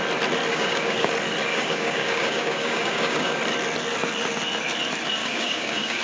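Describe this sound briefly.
The plastic gear train of a motor-driven K'NEX ball machine running steadily, a continuous mechanical whir of meshing plastic gears.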